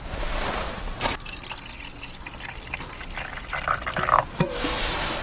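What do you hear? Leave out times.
Water poured from a stainless steel kettle into a metal mug, filling it in two long pours, after a few crinkles and clicks from a squeezed extract pouch.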